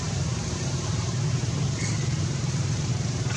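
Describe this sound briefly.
Steady low mechanical hum.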